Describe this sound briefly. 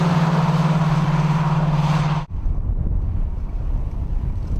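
1967 Camaro's rebuilt 350 small-block V8 with headers and dual exhaust.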